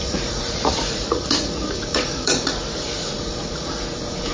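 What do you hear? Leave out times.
Metal spoon clinking and scraping against a ceramic bowl: a string of irregular light clicks.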